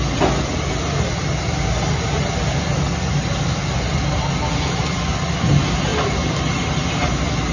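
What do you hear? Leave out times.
Steady machine-like rumble and hiss of background noise.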